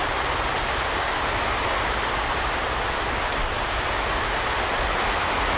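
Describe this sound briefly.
Water rushing steadily over a low concrete weir and down its stepped, rocky spillway: a loud, continuous wash.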